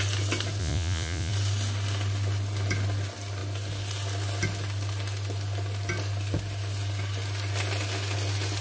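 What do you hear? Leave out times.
Egg sizzling steadily as it fries on a hot oiled griddle pan, with a few light scrapes and taps of a fork and wooden spatula as the omelette is rolled. A steady low hum runs underneath.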